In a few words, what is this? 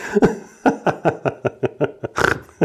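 laughter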